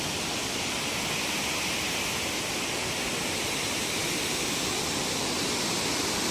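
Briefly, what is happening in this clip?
Water rushing steadily over the Lechfall, a stepped weir on the Lech river: a constant, even roar of falling water.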